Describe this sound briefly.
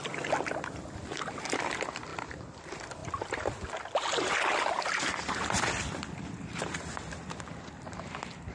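Shallow river water sloshing irregularly around a steelhead held on a rope stringer at the water's edge, with scattered sharp clicks and knocks and a couple of louder swells.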